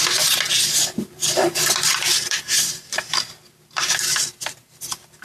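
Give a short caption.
A square of origami paper rustling and being creased under the fingers: several stretches of crisp rubbing and crinkling with short pauses between.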